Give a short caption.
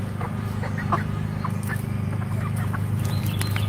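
Backyard hens clucking in short, scattered calls.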